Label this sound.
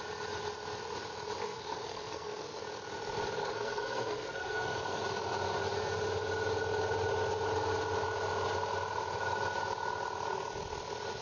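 air compressor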